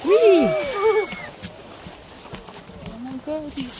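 Human voices: a drawn-out call that rises and falls in pitch, about half a second in, with a second voice overlapping, then quieter talk near the end.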